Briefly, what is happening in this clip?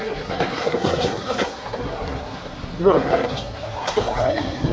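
Wicker Monte toboggan's wooden runners sliding over asphalt at speed.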